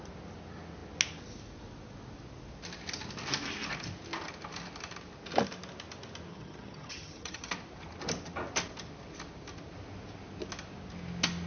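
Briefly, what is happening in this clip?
Hard plastic parts clicking and tapping as LEGO Technic pieces and a 3D-printed servo mount are fitted together by hand: scattered single clicks.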